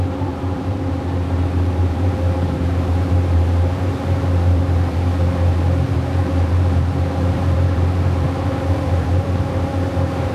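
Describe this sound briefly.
River cruise boat's engine running steadily, heard from on board: a deep, even drone with a few steady higher hums over it.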